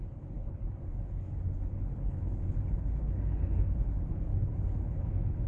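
Steady low rumble of a van driving along, engine and tyre noise heard from inside the cabin.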